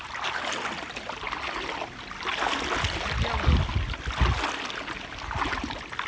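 Lake water lapping and splashing close by, with low rumbling surges about two and a half to four seconds in.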